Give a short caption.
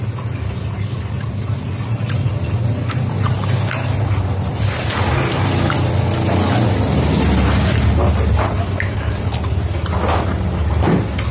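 A person chewing a mouthful of stir-fried shrimp and onion close to the microphone: soft, irregular wet mouth sounds with scattered small clicks, over a steady low hum.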